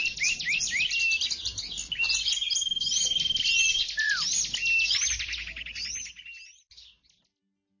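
Songbird chirping loudly in a quick run of rising chirps, with overlapping trills. It fades and stops about seven seconds in.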